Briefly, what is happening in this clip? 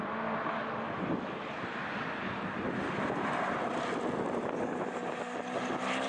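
Koenigsegg Agera RS's twin-turbo V8 accelerating hard on track, its pitch climbing through each gear and dropping back at the upshifts, several times over.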